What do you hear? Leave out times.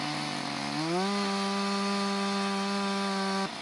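Husqvarna XP two-stroke chainsaw starting up at part throttle.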